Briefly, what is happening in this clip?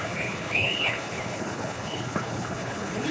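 Thin plantain slices sizzling steadily as they deep-fry in hot oil in a skillet, stirred with a slotted spatula.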